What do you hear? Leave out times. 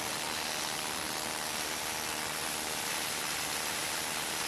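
Harbor Freight pneumatic needle scaler running loudly and steadily without a break, its bundle of steel needles hammering against rusted steel and chipping off the rust scale.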